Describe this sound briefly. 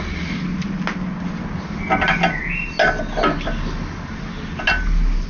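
Ring spanner clinking against a metal oil-pipe union nut as the union is worked loose: a handful of separate sharp metallic clicks, each ringing briefly.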